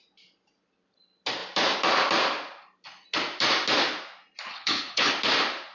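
Hammer driving small trim nails into the wooden trim of a screen door: a few light taps, then about a dozen sharp blows in quick groups of three or four with short pauses between.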